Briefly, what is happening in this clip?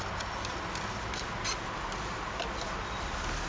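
Steady low vehicle rumble heard from inside a car cabin.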